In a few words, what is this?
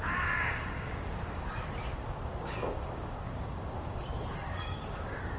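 crow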